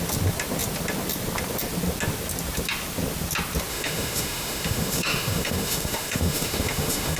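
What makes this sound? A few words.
ticking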